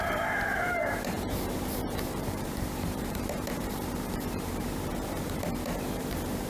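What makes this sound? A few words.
animal call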